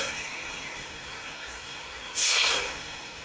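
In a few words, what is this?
breathing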